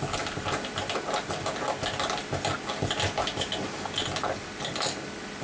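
Precision T9 Torx screwdriver turning a tiny screw into a Nokia Lumia 820's plastic inner casing: a quick, uneven run of small clicks and ticks, a few louder ones in the second half.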